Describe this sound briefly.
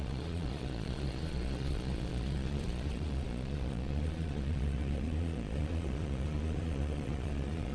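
A car wash running.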